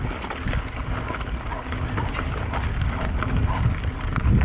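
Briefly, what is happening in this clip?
Mountain bike ridden over a dirt trail, its tyres rolling with a stream of small rattles and clicks from the bike, under uneven gusts of wind buffeting the microphone.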